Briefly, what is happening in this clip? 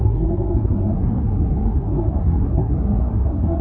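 Car driving at highway speed on the interstate, heard from the dashcam inside: a steady drone of tyre and engine noise that holds an even level throughout.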